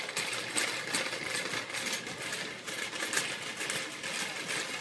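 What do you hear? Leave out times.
Shopping cart rattling continuously as it is pushed across the store floor, a fast, even clatter of its wheels and wire basket.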